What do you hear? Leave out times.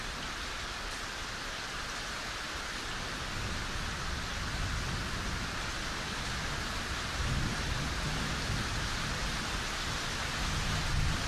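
Steady rain falling, an even wash of noise.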